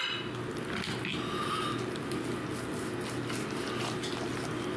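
Carving knife and fork working through a cooked rotisserie chicken: a sharp metallic clink just after the start, then a couple of soft squishy cuts about a second in, over a steady low hum.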